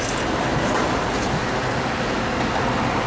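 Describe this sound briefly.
Petrol running from a forecourt pump nozzle into a car's fuel filler.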